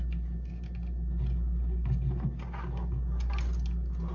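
Small screwdriver turning a tiny screw into a plastic drone propeller's hub: faint, irregular clicks and ticks of metal on plastic, over a low steady hum.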